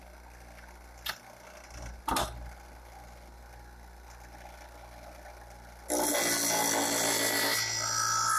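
Twice As Sharp scissor sharpener's motor running with a quiet steady hum and a couple of light clicks. About six seconds in comes a loud grinding rasp of a pinking-shear blade against the spinning wheel, lasting a little over two seconds and ending in a thin ringing tone.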